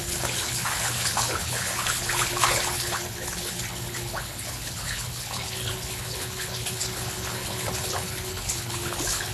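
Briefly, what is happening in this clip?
Koi pond water trickling, broken by many small sharp splashes as koi feed on floating pellets at the surface.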